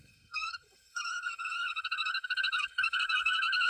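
An alpaca's high, warbling call: a short call about half a second in, then one long wavering call that falls away at the very end.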